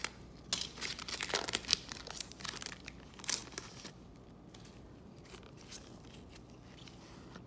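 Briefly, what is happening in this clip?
A trading-card pack wrapper crinkling and tearing as it is slit open with a box cutter and pulled apart. The crackling comes in two bouts.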